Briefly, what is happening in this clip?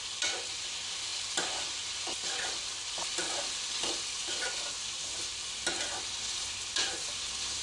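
Chopped tomatoes and onions sizzling in a metal kadai while a spatula stirs them, scraping and clinking against the pan at irregular moments.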